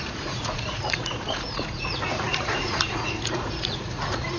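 Chickens and small birds calling: many short high chirps that fall in pitch, several a second, with a sharp click about three seconds in.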